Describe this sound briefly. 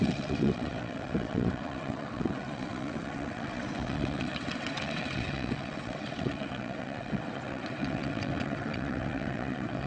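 Several power tiller diesel engines running together as the tillers pull loaded trailers across a soft field.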